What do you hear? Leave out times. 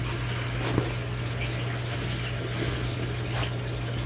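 Aquarium filter running: a steady trickle of water over a constant low hum, with a few brief clicks.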